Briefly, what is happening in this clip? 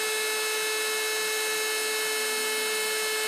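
Spindle of a DIY CNC router running at speed while engraving, a loud steady high-pitched whine over a constant hiss. Fainter lower tones step up and down in pitch now and then.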